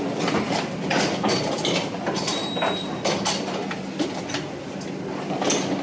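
Scattered light clicks and knocks, irregularly spaced, the sharpest right at the start and about five and a half seconds in, over a faint steady low hum.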